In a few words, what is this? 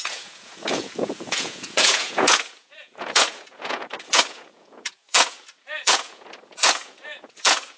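gunshot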